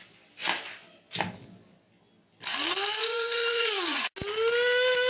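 CPEX SZJ-1306 300 W stainless-steel mini spice grinder grinding cashews. After two soft knocks, its motor whines up to speed about two and a half seconds in, runs briefly and winds down when the button is let go, then starts again and runs steadily.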